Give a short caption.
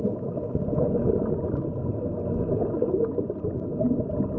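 Steady, muffled underwater rumble with gurgling air bubbles escaping from the air-fed sea-walking helmets.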